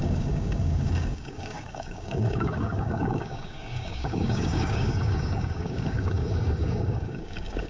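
Muffled underwater ambience heard through a camera's waterproof housing on a reef: a steady low rumble with faint scattered crackles, thinning in the highs after about a second and a half.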